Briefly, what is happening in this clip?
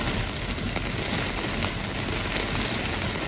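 Heavy rain pelting a car's roof and windshield, heard from inside the cabin as a dense hiss over a low rumble of wind and the moving car.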